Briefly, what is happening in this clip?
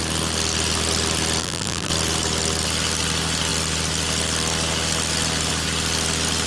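An engine running steadily at idle, a continuous droning hum.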